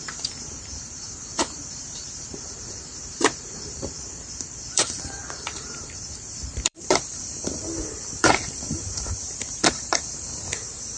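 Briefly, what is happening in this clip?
Steady high-pitched insect chirring.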